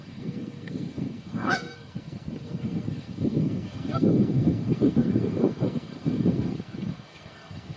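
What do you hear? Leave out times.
Canada geese honking.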